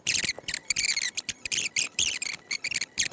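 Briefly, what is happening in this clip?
Computer keyboard and mouse clicking in quick, irregular runs of crisp clicks.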